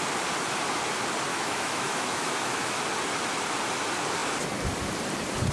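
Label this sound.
stream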